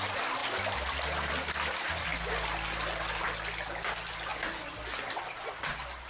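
Water trickling steadily in concrete catfish ponds, with scattered small clicks and splashes, slowly getting quieter.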